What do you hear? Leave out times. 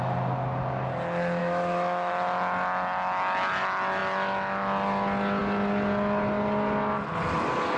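Several historic racing cars running hard on a circuit, among them an FFR Cobra Daytona Coupé, their engine notes overlapping and stepping up and down in pitch as the cars drive away.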